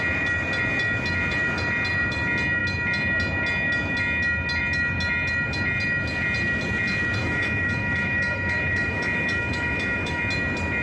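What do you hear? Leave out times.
Double-stack intermodal freight train rolling slowly past, a steady rumble and rattle of the cars. Over it a grade-crossing bell rings without a break, in an even repeating pulse.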